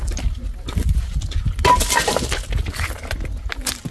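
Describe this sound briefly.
Stone on stone: scattered sharp knocks and clinks of a hand pick striking rocky ground and of flat rocks being moved and set onto a dry-stone wall.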